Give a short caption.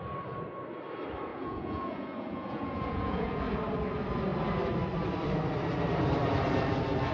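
Jet engines of a Swiss Airbus airliner climbing out after takeoff and passing overhead. It grows steadily louder, with several whining tones sliding down in pitch as it goes over.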